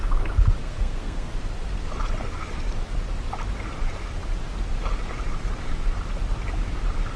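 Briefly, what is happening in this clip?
Canoe paddle strokes in lake water.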